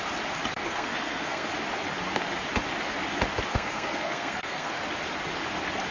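Steady hiss of outdoor background noise, with a few faint soft clicks.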